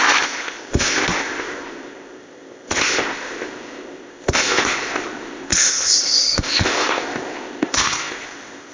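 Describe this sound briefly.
Consumer 1.4G aerial fireworks firing.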